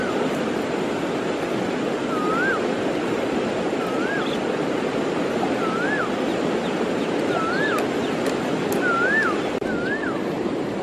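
Steady rushing of river water, with a bird repeating a short rising-and-falling whistle about once a second.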